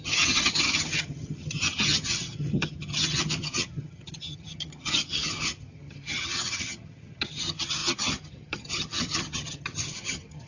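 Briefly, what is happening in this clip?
A metal blade scraping the surface of a soft white shale stone slab in repeated strokes, with a dry rasp as flakes and powder peel away.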